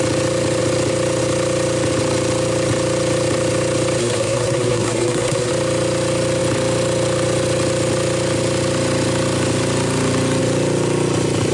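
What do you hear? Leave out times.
Suzuki GS500 air-cooled parallel-twin engine idling steadily while it warms up.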